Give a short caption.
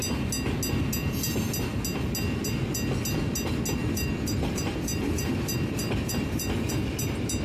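Freight train of tank wagons rolling past at close range.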